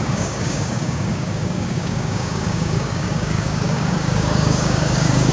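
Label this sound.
vehicle engine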